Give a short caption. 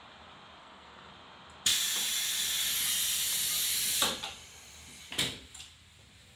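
Air-operated sliding doors of a JR Hokkaido local train closing.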